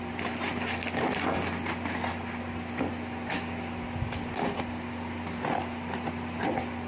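Scissors cutting through packing tape on a cardboard box, and the box being handled: scattered short clicks, snips and scrapes, roughly one a second, over a faint steady hum.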